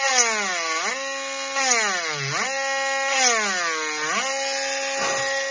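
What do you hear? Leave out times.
Handheld rotary tool with a small countersink bit cutting into a wooden fingerboard deck: a steady motor whine that keeps sagging in pitch and recovering as the bit is pressed into the wood, with loud high screeches again and again. The loud screech is the sign of pressing too hard.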